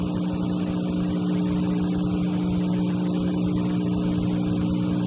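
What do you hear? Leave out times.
Steady electrical mains hum with an even hiss and nothing else. The 8 mm film is silent, so this is only the hum and noise of the tape-to-DVD transfer, with no recorded sound.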